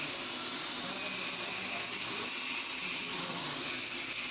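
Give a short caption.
Handheld electric angle grinder grinding steel, the abrasive disc against the metal making a steady harsh grinding noise over the motor's high whine.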